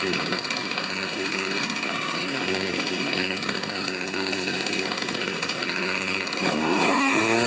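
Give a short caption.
Stihl FS45 trimmer's small two-stroke engine running at a low, steady speed.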